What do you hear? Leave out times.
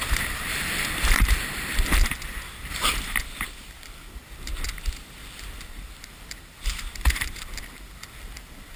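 Snowboard sliding and carving through powder snow.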